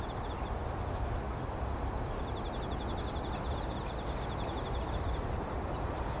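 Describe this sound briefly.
Bull-headed shrike singing a quiet, muttered run of small-bird-like chirps, imitating other small birds. The faint high chirps and a few brief rapid trills come and go over a steady, louder low background rumble.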